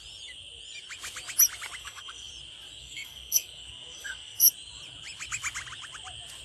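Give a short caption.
Nestling birds begging at the nest.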